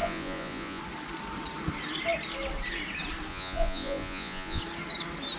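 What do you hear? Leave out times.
Meadow insects trilling: one continuous, high, finely pulsing trill.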